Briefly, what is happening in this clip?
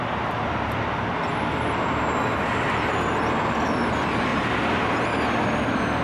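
Lännen 8600C backhoe loader's diesel engine running steadily while its backhoe arm digs, together with steady road traffic noise.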